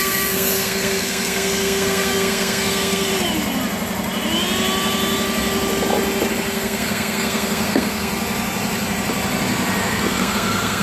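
Vacuum cleaner running steadily, sucking dust through its hose; the motor's pitch dips about three and a half seconds in and comes back up a second later. A single sharp click comes near the end.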